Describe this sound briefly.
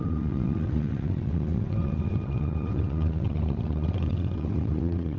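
Vehicle engine running steadily with a low rumble, while a high steady tone sounds on and off.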